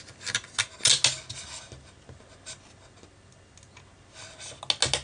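Small clicks and knocks of plastic chassis parts and metal screws being handled and fitted: scattered taps, with a louder cluster of knocks about a second in and another near the end.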